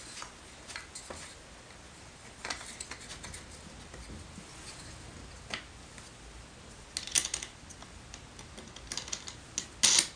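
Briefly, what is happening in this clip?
Wooden easel parts and a metal bolt handled and fitted together by hand: scattered light clicks and wooden knocks, a few of them louder.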